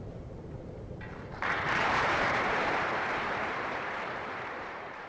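Audience applause breaking out suddenly about one and a half seconds in after the orchestra's final piece, then gradually fading away.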